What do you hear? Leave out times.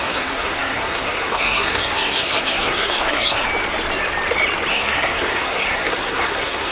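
Steady rushing of a mountain creek.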